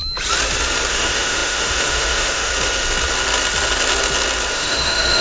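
The small electric motor and four-wheel-drive drivetrain of a 1/28-scale RC car running flat out with its wheels spinning on the rollers of a speed checker: a steady whir that starts about half a second in.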